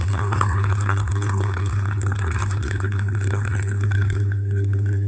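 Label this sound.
electric kettle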